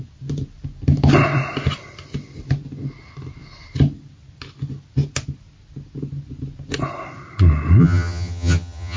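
Small screwdriver prying and scraping against the plastic inside a Philips Sonicare toothbrush handle, with scattered sharp clicks as the internal latches are worked loose. The loudest click comes about a second in.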